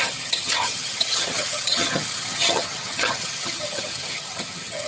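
Tomato-and-spice masala sizzling in oil in a large metal kadhai, with a spoon scraping and clicking against the pan at irregular moments as it is stirred. The masala is being fried down until the oil separates.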